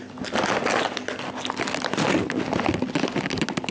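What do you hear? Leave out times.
Shiny plastic snack bag crinkling as it is handled and held open.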